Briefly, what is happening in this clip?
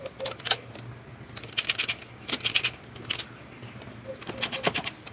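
Hand ratchet wrench clicking in about seven short bursts of rapid clicks as nuts on the engine's camshaft bearing caps are worked loose, with quiet pauses between strokes.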